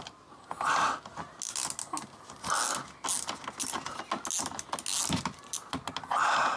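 Socket ratchet on an extension clicking in several short runs as it undoes an undertray bolt.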